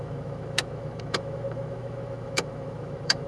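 Fiat Cinquecento's small petrol engine running steadily, heard from inside the cabin, with four short sharp clicks of the dashboard light switches at uneven spacing.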